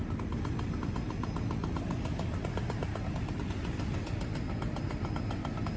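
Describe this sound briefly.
Fire engine's engine running steadily with a fast, even rumble, driving the pump that feeds the hose line.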